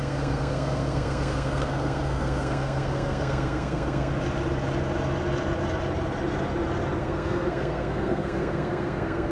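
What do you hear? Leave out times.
A helicopter's engine and rotors running steadily, heard from on board as a constant low hum.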